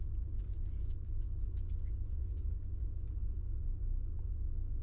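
A motorhome's engine idling with a steady low rumble, heard from inside the cab. Scattered light ticks sound over it in the first couple of seconds.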